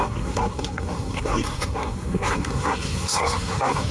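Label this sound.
dog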